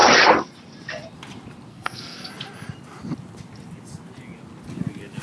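A garden-hose blaster wand nozzle spraying a strong jet of water onto a car, a hissing rush that cuts off under half a second in. After that there is only faint background.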